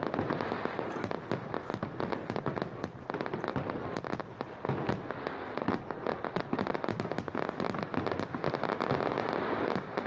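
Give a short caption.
Aerial firework shells bursting one after another in a dense, unbroken barrage of bangs and crackling.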